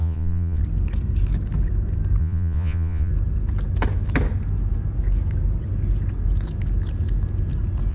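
A cat chewing wet cat food chunks close by, many small wet clicks and smacks with two sharper ones a little past the middle, over a steady low rumble.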